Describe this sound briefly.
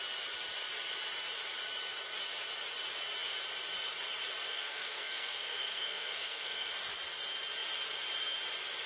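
Small brass gyroscope rotor driven by an air jet, spinning at about 85,000 to 95,000 rpm.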